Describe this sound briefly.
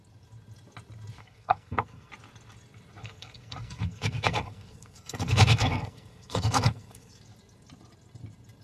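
Chef's knife cutting cabbage leaves on a bamboo cutting board.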